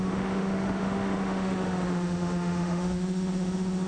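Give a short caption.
Brushless motors and propellers of an F330 quadcopter, heard from its onboard camera, giving a steady high hum with overtones.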